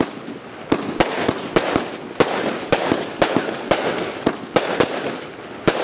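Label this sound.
firework cake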